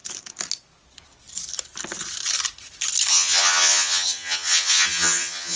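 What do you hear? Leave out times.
Paper coin-roll wrapper being torn open and crinkled around a roll of nickels.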